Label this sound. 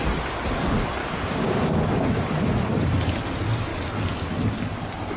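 thunderstorm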